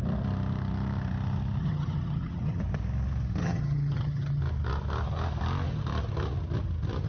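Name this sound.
ATV engine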